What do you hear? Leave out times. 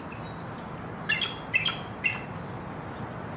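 Bald eagle calling: high, thin, piping chirps and squeals, in short bouts of a few quick notes repeated over most of the stretch.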